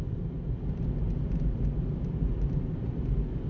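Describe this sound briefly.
Car driving along a road: a steady low rumble of tyre and engine noise.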